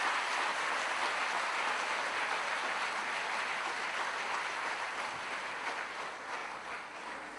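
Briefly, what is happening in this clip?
Audience applauding, strong and steady.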